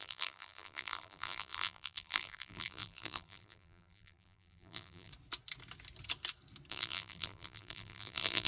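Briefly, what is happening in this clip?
Foil Pokémon booster pack wrapper being crinkled and torn open by hand.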